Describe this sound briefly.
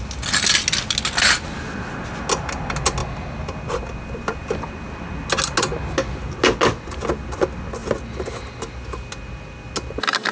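Irregular small metal clicks and clinks of a screwdriver working the screws on a Prusa MK52 heatbed's power-lead terminals, with the ring lugs, washers and nuts being handled.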